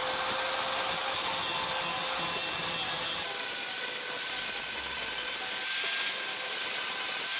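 Corded angle grinder with a thick cutoff wheel running steadily and grinding flux-core weld spatter off an exhaust pipe. Its sound changes about three and a half seconds in, to a higher tone and brighter hiss, as the wheel bites into the weld.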